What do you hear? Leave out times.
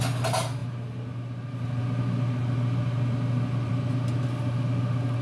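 Metal pots and a ladle clattering on a kitchen stove.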